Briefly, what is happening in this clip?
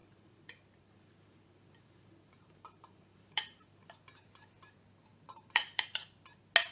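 A small bowl and a fork clinking and tapping against a glass mixing bowl: scattered sharp clinks.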